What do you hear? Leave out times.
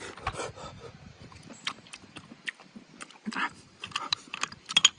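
A person eating roasted snails, sucking and slurping the meat out of the shells and chewing, with light clicks of snail shells knocking together.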